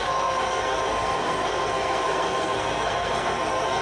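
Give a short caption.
Flatcars of a slow maintenance-of-way freight train rolling past on steel wheels, with several steady high-pitched tones of wheel squeal over the rolling noise.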